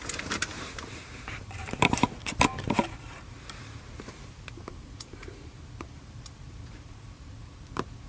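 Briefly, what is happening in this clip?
Handling noise from a scan-tool tablet being moved, set in place and tapped: scrapes, knocks and taps in a few short clusters, over a low steady hum.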